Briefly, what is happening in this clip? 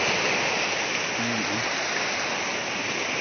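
Small sea waves washing and foaming over a rocky shoreline: a steady hiss of surf.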